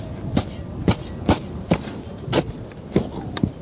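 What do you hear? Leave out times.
Footsteps on dry, gravelly desert ground.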